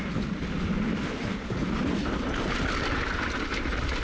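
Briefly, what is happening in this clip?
Mountain bike riding fast down a dirt trail: tyres rolling over dirt and gravel, the bike rattling and clattering over bumps, over a steady rushing noise.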